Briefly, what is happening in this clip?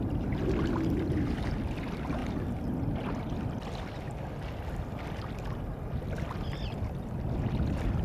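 Steady wind buffeting the microphone over water lapping in the shallows.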